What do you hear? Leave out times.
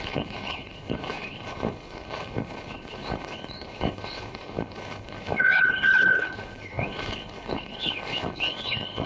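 Birds chirping and whistling in woodland, in short high chirps.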